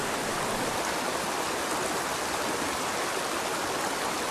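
Small mountain creek rushing steadily over rocks in a shallow riffle.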